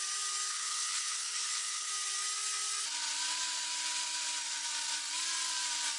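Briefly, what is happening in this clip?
Electric angle grinder spinning a polishing pad against a moka pot's metal body, buffing it: a steady high motor whine.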